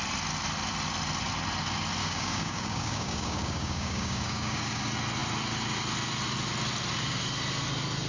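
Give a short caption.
Riding lawn tractor's small engine running hard, with its front-mounted snowblower churning and throwing snow.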